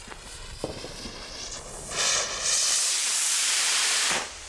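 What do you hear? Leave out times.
Weco Targa firework rocket: a crackling hiss while its fuse burns.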